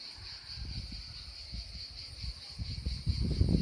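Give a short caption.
Steady high-pitched chirring of insects in the orchard.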